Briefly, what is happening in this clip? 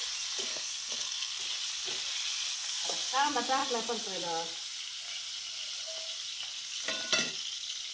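Onions frying in hot oil in a metal kadhai over a wood fire: a steady sizzle.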